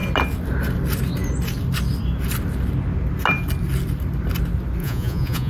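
Two sharp metallic clinks about three seconds apart, each with a brief ring: a small metal bracket and its screw knocking against the new engine mount as they are fitted by hand. A steady low hum runs underneath.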